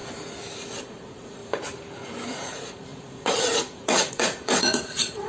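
Kitchen knife blade scraping chopped boiled egg off a bamboo cutting board into a glass bowl, followed by several sharp taps of the knife and board over the last couple of seconds.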